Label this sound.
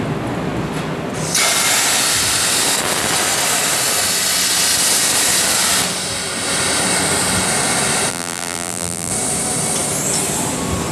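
plasma cutter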